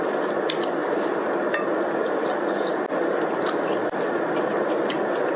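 Hotpot broth bubbling steadily at a boil in an electric hotpot, close to the microphone, with scattered wet mouth clicks from chewing.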